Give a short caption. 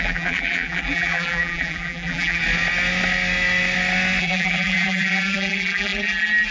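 Dirt-track stock car engine racing, heard from inside the cockpit: the pitch climbs under throttle along each straight and drops off as the driver lifts for the turns, over and over, with steady loud wind and road noise.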